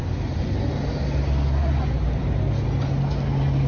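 A motor vehicle's engine running steadily with a low hum; a deeper rumble swells for a second or two in the middle.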